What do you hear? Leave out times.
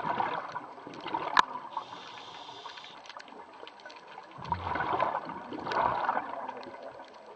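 Scuba diver breathing underwater through a regulator: a short hiss on each inhale.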